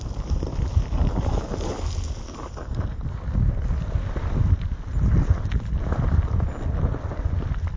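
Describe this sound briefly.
Enduro motorcycle moving slowly over a loose rocky trail: stones crunching and scraping under the tyres and boots, with wind rumbling on the helmet-camera microphone.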